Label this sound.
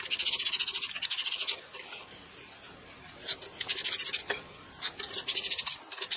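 ratchet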